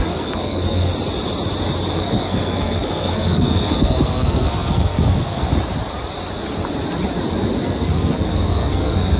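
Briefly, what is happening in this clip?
Open-air city square ambience: a steady wash of noise with low rumbling swells, like distant traffic and wind on the microphone, and a thin steady high hiss.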